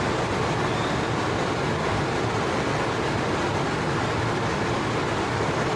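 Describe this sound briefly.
Steady rushing of flowing river water, even and unbroken.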